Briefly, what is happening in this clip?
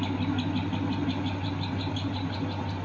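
Homemade belt-driven lathe running: the electric motor hums steadily while the V-belts and stepped pulleys whir and the chuck spins.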